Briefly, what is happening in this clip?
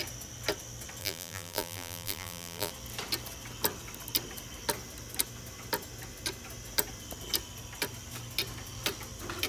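Antique Johann Baptist Beha Black Forest cuckoo clock's chain-driven pendulum movement ticking steadily and evenly.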